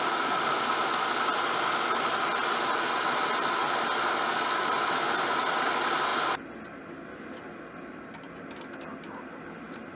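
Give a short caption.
Black+Decker bench belt sander running with a steel knife blade ground against the belt: a steady grinding hiss over the motor hum.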